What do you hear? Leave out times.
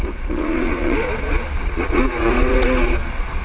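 1996 Honda CR500's 500cc single-cylinder two-stroke engine racing on the track, its pitch rising and falling as the throttle is worked, with two clear climbs through the revs. Wind buffets the helmet-mounted microphone under the engine note.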